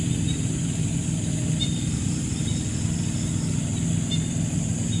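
A small engine running steadily at an even speed, with short high chirps about every two seconds over a steady high hiss.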